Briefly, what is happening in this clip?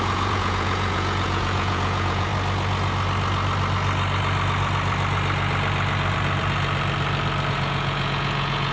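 New Holland TM190 tractor's six-cylinder turbodiesel idling steadily, with a faint whine over the low engine note.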